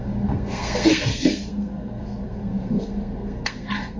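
Water from a kitchen tap runs for about a second, then a few sharp clicks follow near the end, over a low steady hum.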